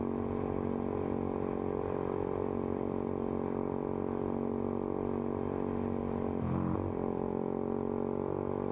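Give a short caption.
Honda CBR150R's single-cylinder engine running through an aftermarket exhaust while riding at steady speed.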